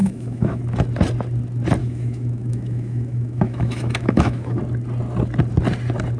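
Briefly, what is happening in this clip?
Hands opening and handling a Beyblade box close to the microphone: irregular clicks, taps and scraping.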